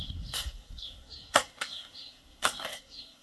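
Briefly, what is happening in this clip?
Irregular sharp knocks and clicks.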